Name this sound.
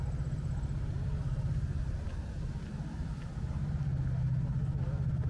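road traffic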